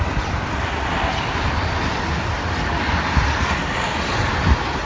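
Wind rumbling on the microphone over a steady hiss of surf breaking on the rocky shore.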